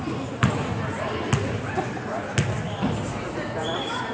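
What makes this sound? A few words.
ball bounce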